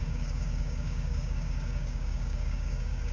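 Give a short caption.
Volvo Penta inboard boat engine idling steadily while it draws antifreeze through its raw-water pump into the exhaust risers and muffler, winterizing the exhaust system.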